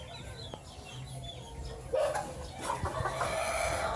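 A bird calling: a sudden loud call about two seconds in, then a longer drawn-out call near the end, with small birds chirping faintly before it.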